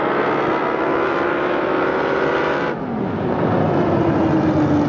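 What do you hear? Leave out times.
Drag boats' racing engines running at full throttle on their runs, their engine note sweeping down and up as each boat passes. Several runs follow one another, each breaking off abruptly into the next.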